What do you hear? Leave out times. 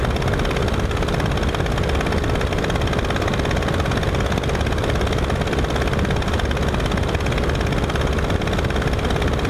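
Verner 3V three-cylinder radial engine and propeller of a Legal Eagle XL ultralight running steadily at cruise power in flight, with wind rushing past the open airframe.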